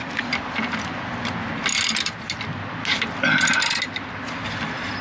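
Ratchet wrench with a 5/8 socket clicking in two short bursts, about two seconds in and about three and a half seconds in, as it works the serpentine belt tensioner of a MerCruiser 5.0 V8 to slacken the belt.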